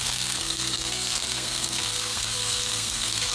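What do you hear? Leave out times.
Thin-sliced pork sizzling in hot oil in a nonstick frying pan as it is stirred with chopsticks.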